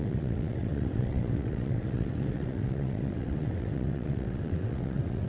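Floodwater rushing over a lake's dam spillway, swollen after heavy rain: a steady, unbroken rushing noise, strongest in the low pitches.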